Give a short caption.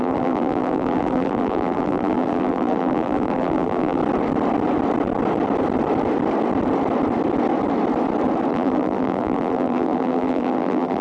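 Steady rush of air over a Cularis FPV model glider in flight, its electric motor throttled back to almost nothing; an even hiss with no pitch to it.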